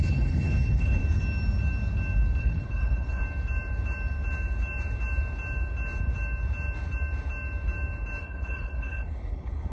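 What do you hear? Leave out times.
Freight train of boxcars rolling past a grade crossing.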